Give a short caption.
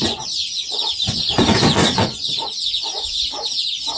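A flock of chickens cheeping and clucking, a dense chorus of many short, high, falling chirps. Scattered knocks and rustles sound throughout.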